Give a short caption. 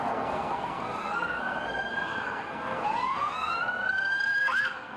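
Sirens of passing police cars and an ambulance.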